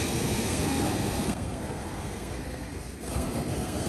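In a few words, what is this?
ocean waves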